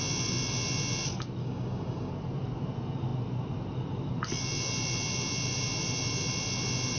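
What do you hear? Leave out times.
A small water-circulation pump hums steadily under a high-pitched whine of several steady tones from the ultrasonic transducer.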